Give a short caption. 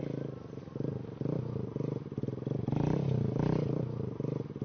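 Sport motorcycle engine running and revving as the bike rides up and pulls to a stop.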